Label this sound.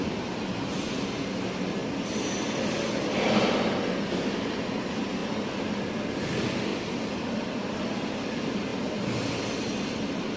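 slaughterhouse din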